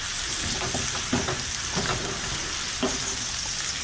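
Cabbage, sausage and bacon sizzling in a stainless steel skillet while a wooden spoon stirs and turns them, with a few knocks and scrapes of the spoon against the pan, the sharpest about three seconds in.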